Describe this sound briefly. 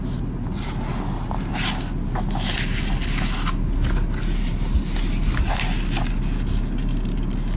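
A sheet of A6 paper being folded and creased by hand: irregular rustling and crinkling.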